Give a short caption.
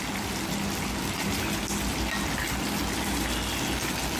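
Pork, carrots and potatoes sizzling gently in a pan over low heat as the lid comes off and a wooden spatula stirs them, with scattered light taps and scrapes against the pan.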